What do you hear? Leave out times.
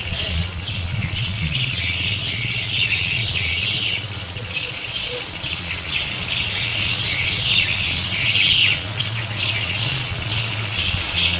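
Outdoor background of insects and birds chirping rapidly and continuously, with a low steady hum underneath for the first two-thirds or so.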